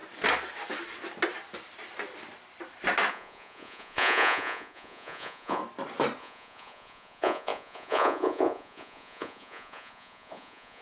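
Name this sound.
turntable handling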